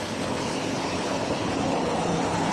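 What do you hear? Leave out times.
Heavy diesel trucks and other road traffic passing on a busy multi-lane road: engine rumble and tyre noise swelling and fading as each vehicle goes by.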